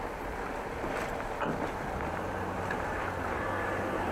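Wind on the microphone and the rolling noise of a bicycle on brick paving, picked up by a chest-mounted action camera, with one sharp knock about one and a half seconds in and a low steady rumble joining from about halfway.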